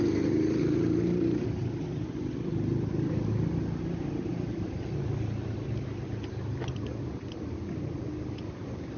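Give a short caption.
Street traffic: car engines and tyres passing close by on a city street.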